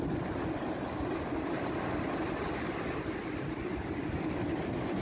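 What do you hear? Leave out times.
Sea surf washing up the sand, with wind rumbling on the microphone and a steady low hum beneath.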